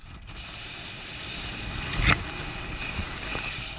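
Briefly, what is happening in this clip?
Air rushing over a skydiver's helmet-camera microphone and canopy fabric flapping during a main-parachute malfunction and cutaway to the reserve.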